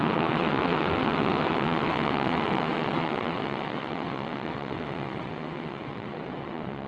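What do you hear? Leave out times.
Ocean surf breaking on a sandy beach.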